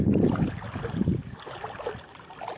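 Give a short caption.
Wind buffeting a phone microphone in gusts.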